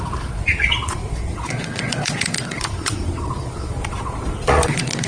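Small screwdriver driving screws into the plastic chassis of a toy forklift: faint scattered clicks and scraping, with a sharper click about two seconds in.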